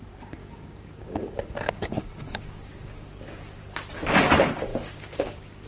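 Scattered light knocks and clicks, then a short, louder scraping noise about three and a half seconds in: a door being worked as someone leaves the room.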